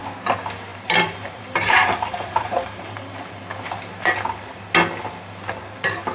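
Pakora pieces deep-frying gently in hot oil on a low flame, a steady sizzle in a steel kadai. About six sharp metallic knocks and scrapes come from a perforated steel slotted spoon against the pan as the pieces are turned.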